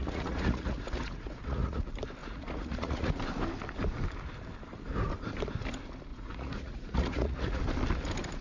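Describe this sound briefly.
Mountain bike ridden fast over a rough dirt trail: tyres rolling over leaves, roots and stones with a constant irregular clatter and rattle from the bike over bumps, and a low rumble of wind on the camera's microphone.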